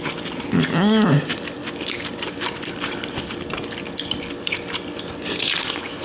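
Mouth sounds of eating: crunchy chewing and biting, with a short vocal sound a little over half a second in and a louder crunch near the end as a raw cucumber dipped in sauce is bitten into.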